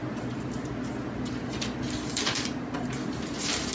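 Protective plastic film being peeled off the aluminium underside of a MacBook Pro: faint rustling and crinkling of the film, with a few light clicks about two and a half seconds in and a brief louder rustle near the end.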